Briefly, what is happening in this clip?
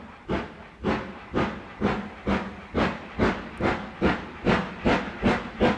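Ex-LMS Black 5 two-cylinder 4-6-0 steam locomotive pulling away with a passenger train.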